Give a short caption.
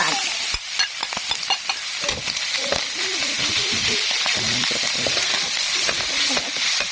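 Eel and chili stir-frying in a metal wok: a steady sizzle of hot oil, with frequent clinks and scrapes of a metal spatula against the pan as fresh green leaves are stirred in.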